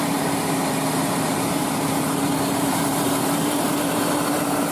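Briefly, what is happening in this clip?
Traffic engines on a steep climb: motorcycles and cars go past.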